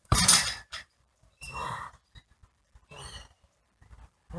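Short grunts and cries of pain, four of them about a second and a half apart; the first and loudest, about half a second in, starts sharply.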